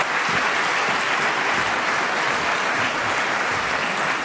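Large seated audience applauding. The applause steps down a little just after the start, then holds steady.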